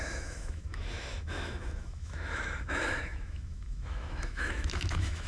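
A person breathing loudly close to the microphone, about one breath a second, over a steady low rumble. A run of sharp clicks and rattles comes near the end.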